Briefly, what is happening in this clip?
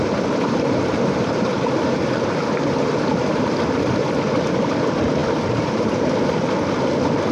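Steady rushing of a small waterfall spilling over rocks into a river pool.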